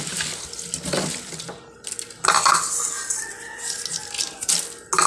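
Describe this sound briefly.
Hands tossing small salted fish with pounded garlic in a plastic colander: soft wet swishing strokes.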